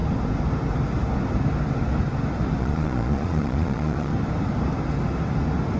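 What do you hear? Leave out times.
Bus interior while driving in slow city traffic: the engine's low rumble and road noise, growing gradually quieter, with a few faint clicks and rattles from the cabin.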